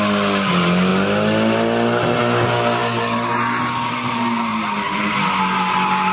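A car doing donuts: the engine is held high in the revs, its pitch sagging twice and climbing back, over a continuous screech of spinning tires.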